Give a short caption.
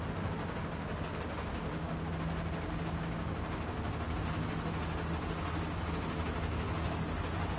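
DTF film printer with powder shaker running.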